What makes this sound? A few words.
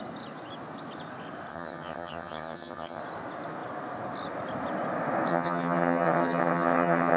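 jet engine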